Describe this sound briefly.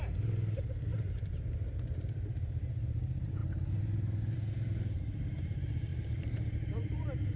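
Several motorcycle engines idling steadily, a continuous low drone.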